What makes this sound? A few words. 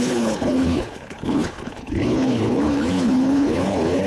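dirt bike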